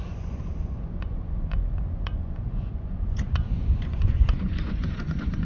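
Wind buffeting the microphone as a steady low rumble, with scattered light clicks and ticks from the fishing rod and spinning reel being worked, coming more often in the second half.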